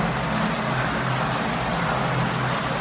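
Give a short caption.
Steady low machinery hum with an even hiss, unchanging throughout.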